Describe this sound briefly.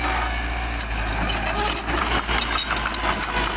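Small crawler bulldozer's diesel engine running under load as the machine pushes soil and rock, with its tracks clattering. A wavering high whine comes and goes over it several times.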